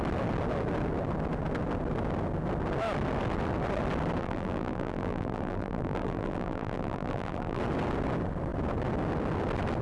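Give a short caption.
Rotax 503 two-cylinder two-stroke engine of an ultralight trike running steadily, with heavy wind rush on the microphone.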